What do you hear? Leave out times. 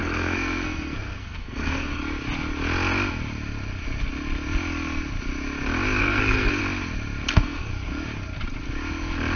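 Suzuki DR-Z400E's single-cylinder four-stroke engine revving up and down over and over as the dirt bike is ridden along a trail.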